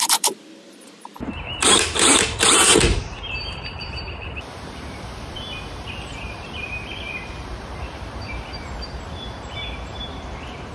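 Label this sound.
cordless drill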